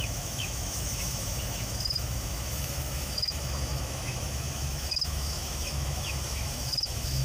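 Insects chirping faintly in the grass: short high chirps every second or two over a thin, steady high drone, with a low rumble of wind or handling on the microphone underneath.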